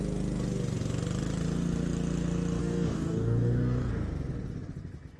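Honda walk-behind rotary lawn mower's four-stroke petrol engine running steadily as it cuts the grass. It is loudest as the mower passes close about three and a half seconds in, then fades quickly as it moves away.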